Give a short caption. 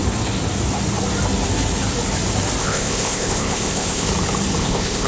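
Outdoor city ambience in an open paved plaza: a steady rushing noise with a low rumble and a faint steady hum underneath.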